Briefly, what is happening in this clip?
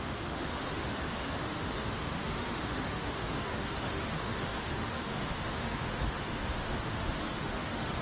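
Steady rush of water from a waterfall and a mountain stream tumbling over boulders.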